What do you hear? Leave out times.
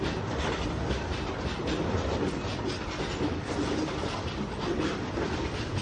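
Freight train of covered goods wagons rolling past at close range: a steady rumble of steel wheels on the rails with continuous clicking and clatter from the wheels and couplings.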